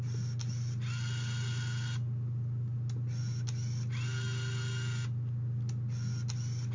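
Canon Sure Shot 80 Tele compact 35mm film camera taking three pictures about three seconds apart. Each is a soft shutter click followed by about a second of the built-in motor whirring as it winds the film on to the next frame. A steady low hum runs underneath.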